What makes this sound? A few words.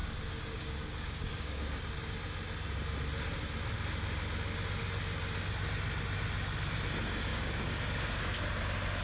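dump truck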